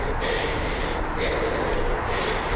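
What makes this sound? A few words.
breathing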